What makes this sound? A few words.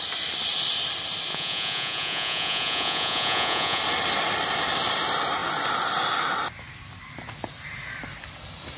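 rocket motor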